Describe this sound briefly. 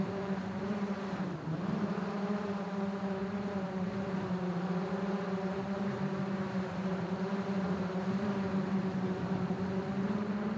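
DJI Mavic 2 quadcopter's propellers and motors humming steadily in flight, heard up close from a camera mounted on top of the drone.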